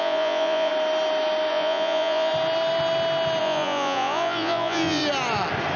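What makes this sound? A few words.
commentator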